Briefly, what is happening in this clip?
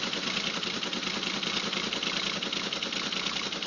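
ASR 33 Teletype printing continuously: its typing mechanism clatters in a rapid, even stream of strikes, with a steady hum beneath.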